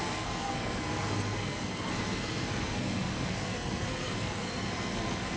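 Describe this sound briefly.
Weber KLE 2000 wide belt sander running: a loud, even machine noise with a steady whine over it.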